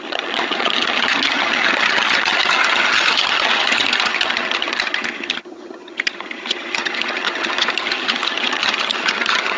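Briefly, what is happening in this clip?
HO-scale model train cars rolling along the track, picked up by a small camera riding on one of the cars: a dense, fast clicking clatter of wheels on rails and rail joints.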